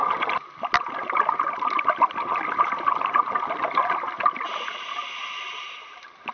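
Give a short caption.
Scuba diver's regulator breathing heard underwater.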